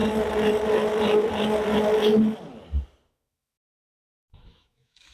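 Electric stirrer motor running with a steady hum while mixing sodium metasilicate into the shampoo batch. It stops about two and a half seconds in, followed by a short knock and a few small clicks near the end.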